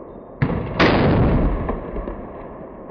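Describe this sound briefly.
Shots from a .308 semi-automatic AR-type rifle.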